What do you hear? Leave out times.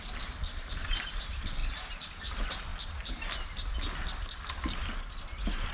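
Footsteps knocking on the wooden planks of a swinging suspension footbridge, under a steady low rumble of wind on the microphone, with many birds chirping.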